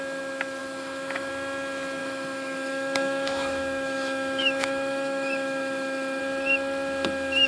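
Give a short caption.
Newly hatched quail chick peeping.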